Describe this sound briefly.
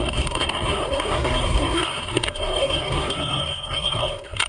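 Mountain bike rattling and knocking as it rides fast down a bumpy forest trail, tyres crunching over dry leaves, with heavy wind rumble on the camera microphone. A thin high whine comes and goes.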